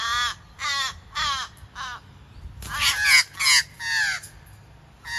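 Crows cawing over and over, about eight caws in two bouts with some overlapping, as they mob a barn owl.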